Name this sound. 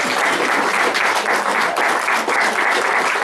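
applause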